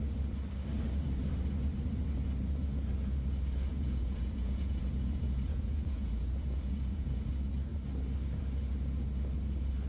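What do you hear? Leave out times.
Steady low drone of a harbour ferry's engines while under way, an even rumble that holds without change.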